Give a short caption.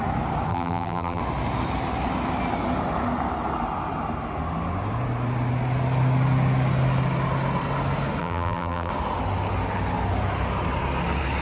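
Road traffic.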